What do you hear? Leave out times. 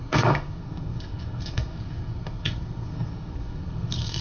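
Parts of a coffee grinder's electric motor and hand tools being handled on a bench: a few sharp knocks and clicks.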